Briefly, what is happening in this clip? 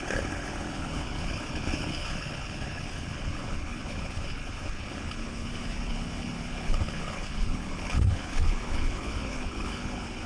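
Trials motorcycle engine running at low speed over rough ground, its revs rising and falling as the rider works the throttle.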